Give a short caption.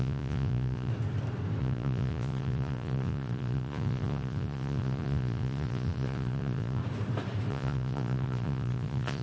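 Vintage electric streetcar running along the track, heard from inside the operator's cab: a steady low hum with irregular clicks and knocks of the wheels over the rail joints.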